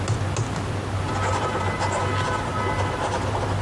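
A stylus writing on a tablet surface: sparse faint clicks and taps of the nib as a line of handwriting is written, over a low steady hum.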